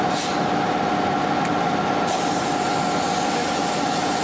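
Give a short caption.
Pneumatic steel strapping tool hissing with compressed air as it tensions a band around a stack of cut metal sheets.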